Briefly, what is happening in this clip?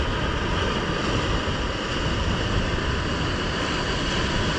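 Surf breaking and washing over shore rocks in a steady rush of white water, with wind buffeting the microphone.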